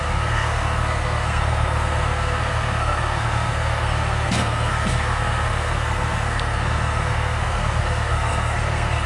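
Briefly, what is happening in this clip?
A vehicle engine idling steadily.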